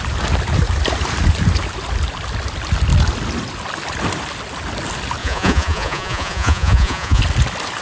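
Water churning and splashing as a tightly packed school of large fish thrashes at the surface in a feeding frenzy, with repeated sudden splashes, the sharpest about five and a half seconds in.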